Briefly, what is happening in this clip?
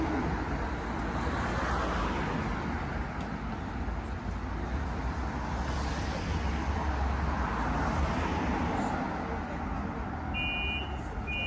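Steady street traffic and tram noise at a city tram stop.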